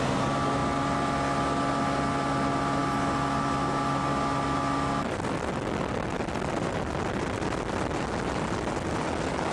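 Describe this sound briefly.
Light high-wing airplane's engine and propeller droning, heard inside the cabin.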